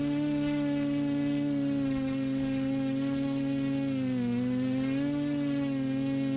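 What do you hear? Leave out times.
Electric motors and propellers of an FPV multirotor drone, heard from its onboard camera, humming steadily.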